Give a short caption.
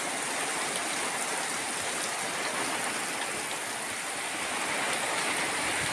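Heavy rain falling steadily on rice paddies and a flooded irrigation channel: a continuous hiss of drops on water and plants.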